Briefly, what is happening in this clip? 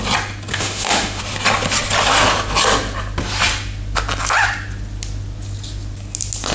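Crinkling and tearing of the plastic wrap on a Kinder Joy toy capsule, handled and peeled open by hand. It comes in irregular rustling bursts.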